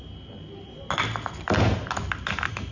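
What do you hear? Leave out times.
Glass baby-food jars with metal lids clinking and knocking as they are set down in a clear plastic basket.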